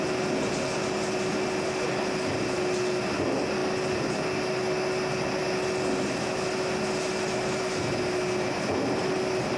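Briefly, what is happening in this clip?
Wagner 70 kW waste-processing machine running steadily.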